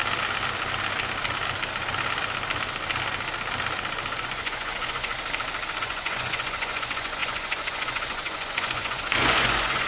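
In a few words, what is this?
car engine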